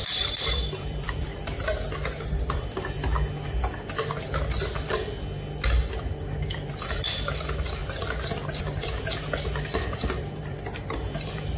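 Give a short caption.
Wire whisk stirring flour into banana bread batter by hand in a stainless steel bowl: a steady run of light ticks and scrapes of the whisk against the bowl, with a few louder clinks.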